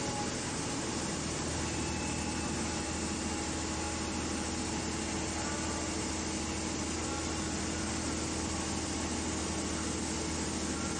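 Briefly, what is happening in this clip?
Haas EC-400 horizontal machining center running a cut with flood coolant spraying.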